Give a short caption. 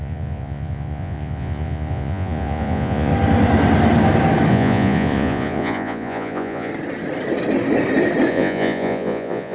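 Norfolk Southern EMD GP38-2 diesel locomotive approaching and passing.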